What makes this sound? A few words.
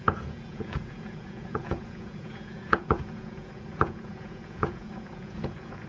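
knife chopping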